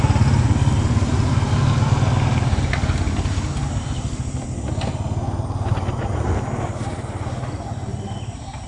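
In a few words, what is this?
outdoor ambience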